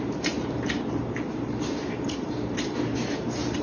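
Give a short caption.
Eating by hand: fingers mixing and squeezing oily rice in a bowl, making a string of brief, irregular soft wet squelches and ticks, over a steady low hum.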